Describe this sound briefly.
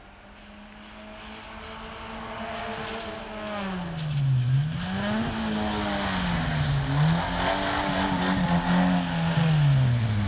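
Fiat Cinquecento rally car's engine revving hard, its pitch climbing and falling again and again as the driver works the throttle and gears through slides on snow.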